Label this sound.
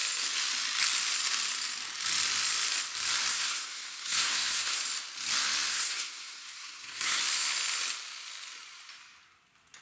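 rotary hammer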